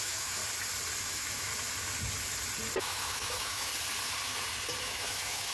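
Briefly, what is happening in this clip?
Chicken pieces and potatoes sizzling in hot oil in a deep pan.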